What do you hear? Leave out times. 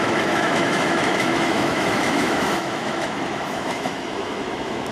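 ED4M electric multiple unit accelerating away from a station: wheel-on-rail noise with a whine that climbs slowly in pitch as it gathers speed.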